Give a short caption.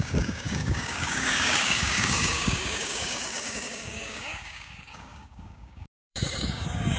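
Wind buffeting the microphone over the faint running whine of a Husqvarna EE5 electric kids' motocross bike on a dirt track.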